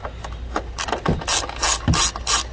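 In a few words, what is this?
ratchet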